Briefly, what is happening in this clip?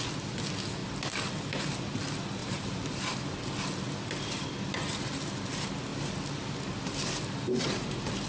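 Metal spatula scraping and tapping on the frosted steel cold plate of a rolled-ice-cream stall: a few sharp clicks over a steady low hum.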